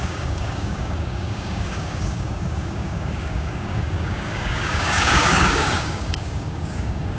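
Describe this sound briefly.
Ocean surf breaking on the reef offshore, a steady wash of water over a low rumble of wind on the microphone.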